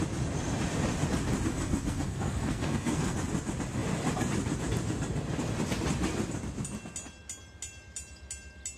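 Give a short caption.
A long freight train's tank cars and covered hoppers rolling past close by: a steady rumble with wheels clicking over the rail joints.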